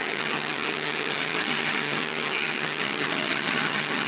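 Steady room hum with two short breathy bursts, one at the start and one about two and a half seconds in: forceful exhalations with each alternating dumbbell snatch.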